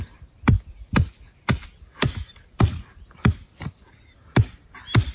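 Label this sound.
hatchet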